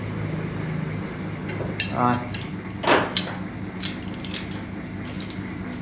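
Steel wrenches clinking against each other as they are handled and set down: a handful of short, sharp metallic clinks, one ringing briefly, over a steady low hum.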